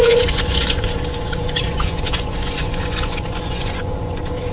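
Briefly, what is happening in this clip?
Steady low hum inside a car, with light scraping and rustling of a paper food wrapper and small handling clicks.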